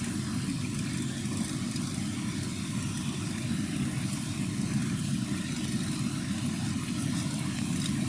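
Car engine and road noise heard from inside the cabin while driving slowly on a rough, wet road: a steady low rumble.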